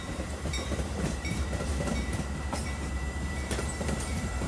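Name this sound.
commuter train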